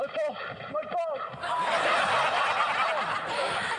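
A man crying out in pain, 'My balls!', after a crash, followed about one and a half seconds in by a loud burst of laughter.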